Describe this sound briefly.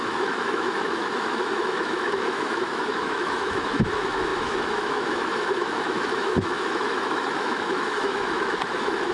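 Three clips cut together: a BMW R1200GS boxer-twin motorcycle running on the road.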